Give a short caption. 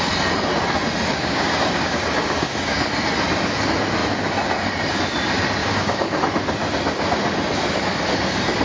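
Freight train of covered hopper cars rolling past at close range: a steady, loud rumble and clatter of steel wheels on rail.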